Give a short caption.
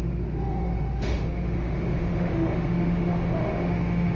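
Inside a Toronto Rocket subway car on TTC Line 1 as it pulls into a station and stands at the platform: a steady low rumble and hum from the car's running gear and ventilation.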